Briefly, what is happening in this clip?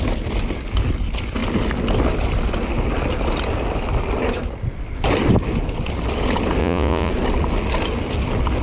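Mountain bike riding fast down a dirt singletrack: a steady rush of tyre and wind noise, with frequent rattles and knocks from the bike over the rough trail.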